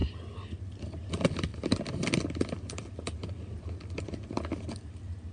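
A snack bag of Takis being handled and opened, crinkling and tearing in a quick run of small crackles from about one and a half seconds in until near the end.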